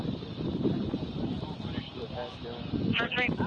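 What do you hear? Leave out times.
Indistinct, muffled voices with no clear words.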